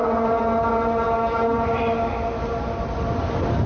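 Muezzin's Maghrib adhan (Islamic call to prayer) sung over mosque loudspeakers: one long held note that fades out near the end, over a low rumble.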